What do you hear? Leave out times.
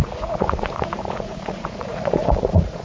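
Muffled underwater sound in a carp and goldfish pond: a scatter of irregular small clicks and low gurgling thumps.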